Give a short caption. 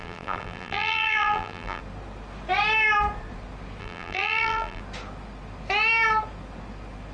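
Domestic cat meowing over and over.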